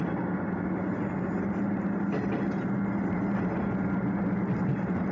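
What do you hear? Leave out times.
Diesel engine of the Tarumi Railway Hi-Mo 330-702 railbus running steadily under way, heard from inside the car: a loud, even drone with a steady low hum and running noise.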